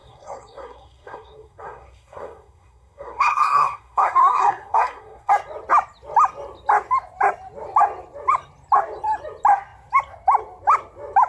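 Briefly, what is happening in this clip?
Leashed dog barking at a decoy during bite training.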